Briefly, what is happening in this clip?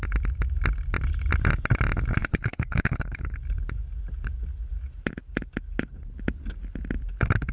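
2018 Subaru Forester driving slowly over a snowy track, heard from inside the cabin as a steady low rumble.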